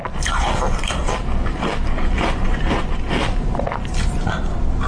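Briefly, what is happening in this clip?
Frozen green tea (matcha) ice being bitten and chewed, a dense run of loud, irregular crunches close to the microphone.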